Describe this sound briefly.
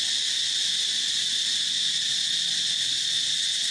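Chorus of insects making a continuous, steady high-pitched drone.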